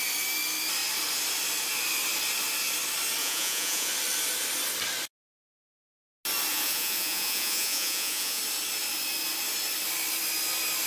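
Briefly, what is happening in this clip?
Table saw running and cutting through softwood 2x4 lumber: a steady motor whine under the noise of the blade ripping through the wood. The sound comes in several stretches, each of which stops abruptly.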